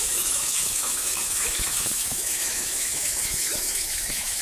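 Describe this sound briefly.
Steady hiss of falling water: a waterfall running thin in the dry season, splashing into its pool.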